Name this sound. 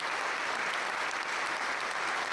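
applause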